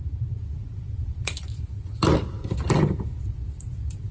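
Wire cutters snipping a stiff silver-plated wire, a sharp click about one and a half seconds in, followed by a louder thump and handling noise from the tool and board. A steady low hum runs underneath.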